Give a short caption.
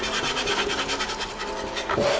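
A stiff-bristled flat paintbrush dry-brushing black paint across a wooden MDF box, the bristles scratching rapidly back and forth over the wood to add texture and shading.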